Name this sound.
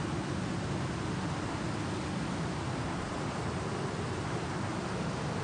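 ambient noise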